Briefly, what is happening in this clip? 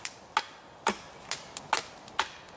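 A hatchet chopping a wooden pole on a chopping stump.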